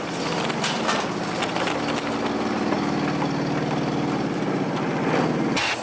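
Kawasaki ATV engine running at low, steady revs as the quad is driven up onto a wooden trailer, with a few light knocks. The engine sound cuts off about six seconds in.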